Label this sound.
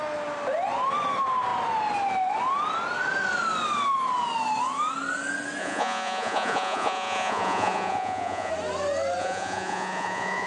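fire engine siren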